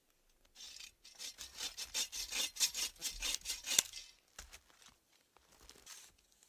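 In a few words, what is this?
bow saw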